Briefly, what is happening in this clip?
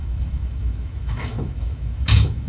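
A cat pawing and clawing at the shut door of a wooden cabinet.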